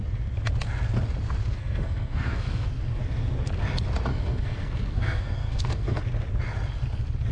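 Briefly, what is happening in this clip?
Wind buffeting the helmet- or bar-mounted action-camera microphone as a Giant Trance 3 full-suspension mountain bike rolls along dirt singletrack, with steady tyre noise on the trail and frequent scattered clicks and rattles from the bike over bumps.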